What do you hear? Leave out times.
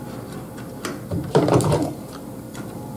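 Scattered light clicks and knocks of chicken wire and a staple gun being handled on a wooden shelf frame.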